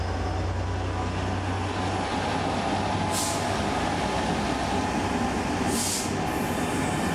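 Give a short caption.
Passenger coaches rolling past over pointwork on a curve: a loud, steady rumble of steel wheels on rail, with thin squealing tones from the wheels.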